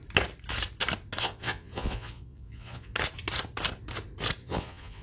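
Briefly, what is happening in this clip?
Tarot deck being shuffled by hand: an uneven run of quick card clicks and slaps.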